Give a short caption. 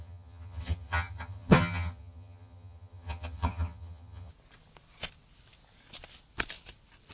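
Scattered faint knocks and clicks over a faint steady high tone.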